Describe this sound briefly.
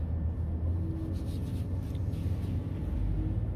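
Diesel multiple unit heard from inside the carriage while running: a steady low rumble of engine and wheels.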